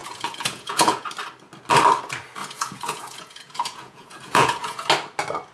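Sheathed electrical cable being handled and cut at a plastic electrical box: rustling and scraping with a string of sharp clicks and knocks, the loudest about one and a half seconds in and just before four and a half seconds in.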